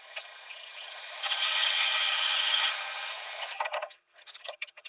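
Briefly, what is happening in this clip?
Metal lathe running with a steel workpiece spinning in its chuck while a twist drill in the tailstock bores into it, a steady machine sound with several thin steady tones.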